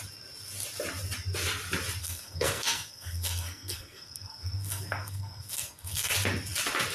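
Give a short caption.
Plastic cling film crinkling and rustling as hands press and smooth it over dough in a plastic bowl, heard as faint scattered crackles and soft taps.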